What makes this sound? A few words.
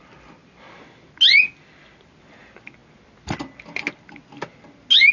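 canary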